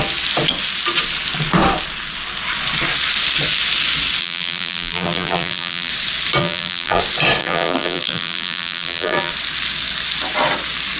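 Potatoes, kielbasa and peppers sizzling in a cast-iron skillet, with a utensil scraping and knocking against the pan now and then. A sharp knock about one and a half seconds in is the loudest.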